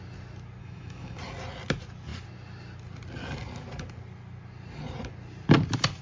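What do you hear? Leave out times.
Leather edge beveler scraping along the edge of a leather holster piece in a few faint passes over a steady low hum.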